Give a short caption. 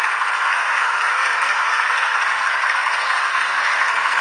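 An H0-scale model train running steadily along the layout's track, heard as a loud continuous rattle and clatter of wheels and the onboard camera rig.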